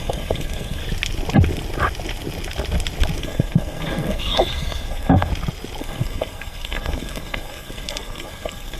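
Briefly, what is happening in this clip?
Muffled underwater sound picked up through a camera's waterproof housing.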